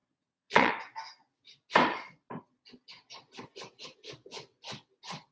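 Knife slicing red cabbage on a cutting board for julienne: a few heavier cuts, then from about halfway a quick, even run of slicing strokes, about four a second.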